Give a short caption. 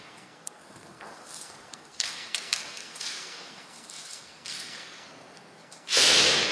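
Kendo kiai shouts ringing in a large hall.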